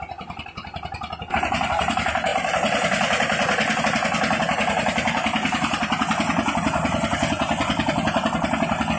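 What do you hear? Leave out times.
Engine-driven rice threshing machine running steadily.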